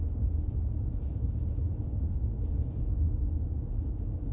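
Steady low rumble of road and engine noise inside a moving vehicle's cabin.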